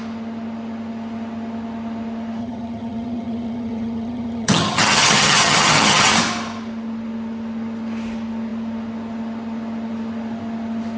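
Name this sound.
welder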